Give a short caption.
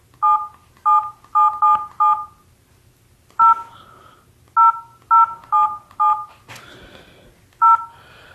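LG 442BG flip phone's keypad beeping two-tone dialing tones as keys are pressed to type text: about eleven short beeps in irregular runs, the pitch pair shifting between keys.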